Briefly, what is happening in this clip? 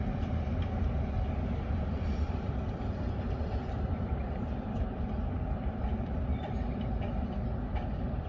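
Heavy diesel dump trucks running with a steady low rumble that swells and eases.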